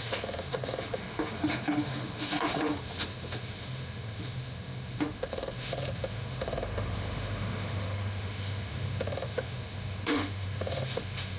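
Electric potter's wheel running with a steady low hum, under scattered clicks, knocks and short squeaks of hands and tools working on the clay. One sharp knock, the loudest sound, comes near the end.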